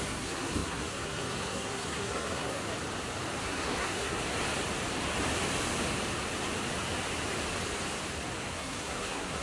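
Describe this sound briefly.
Sea surf breaking and churning over rocks, a continuous rushing wash that rises and falls as the waves come in.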